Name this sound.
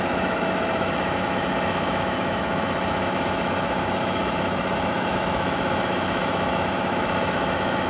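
excavator engine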